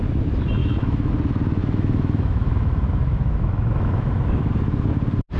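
Motorcycle ride-along sound in city traffic: a steady, loud engine rumble with road and wind noise. There is a brief high beep about half a second in, and the sound cuts out for an instant near the end.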